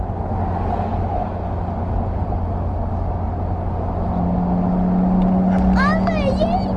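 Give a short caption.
BMW M Roadster's straight-six engine running at a steady cruise, with road and wind noise coming into the open cabin.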